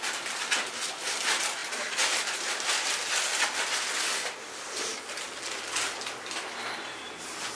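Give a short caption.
Mourners weeping quietly: irregular sniffs and soft sobs, with light rustling close by.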